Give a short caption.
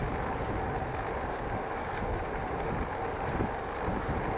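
Riding noise from a bicycle in motion: wind buffeting the microphone over a steady rumble of tyres on the pavement, with a faint steady whine throughout.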